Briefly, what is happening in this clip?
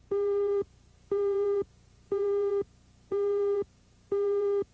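Tape countdown leader beeps.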